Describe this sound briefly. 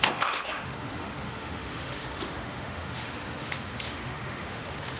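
Big stockpot of paitan broth worked with a wooden paddle and a wire spider strainer over a steady kitchen rumble from the boiling pot.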